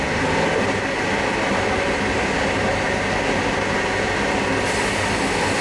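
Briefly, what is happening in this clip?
Compressed-air spray gun spraying a coat of clear lacquer: a steady hiss of air and atomised lacquer, with a faint steady hum underneath.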